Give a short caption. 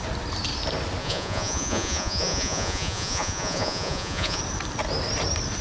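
Kittens eating from a plastic tub: scattered small clicks and smacks of chewing. Over it a small bird chirps again and again.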